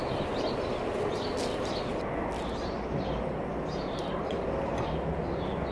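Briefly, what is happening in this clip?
Small birds chirping again and again over a steady outdoor background hiss.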